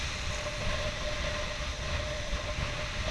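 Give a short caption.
Strong wind buffeting an action camera's microphone: a constant rumbling rush that swells in gusts, with a faint steady hum underneath.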